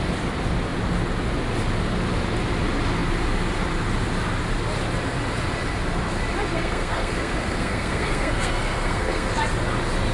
Towards railway platforms, Sony PCM D50 + Soundman OKM II
新北市 (New Taipei City), 中華民國, 20 June 2012